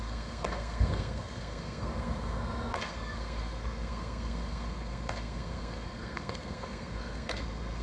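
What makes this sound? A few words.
baseball glove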